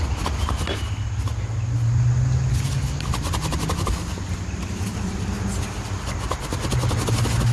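Cardboard tube of a confetti cannon knocked and shaken upside down over a cinder block to empty it: a few sharp knocks, the loudest about half a second in, then stretches of quick light clicks as its contents shake loose.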